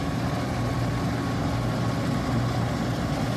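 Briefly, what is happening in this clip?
Arbos 125 combine harvester's Perkins six-cylinder diesel running steadily.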